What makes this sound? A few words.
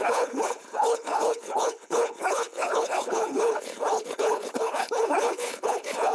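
dog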